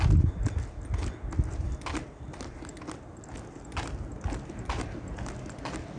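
Footsteps of a person walking on a paved street: light, fairly regular knocks. There is a brief low rumble of wind or handling on the microphone at the start.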